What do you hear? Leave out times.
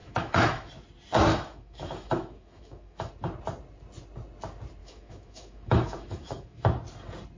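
Red spatula pressing and scraping a crushed digestive-biscuit base into a round aluminium cake tin, with irregular knocks against the tin.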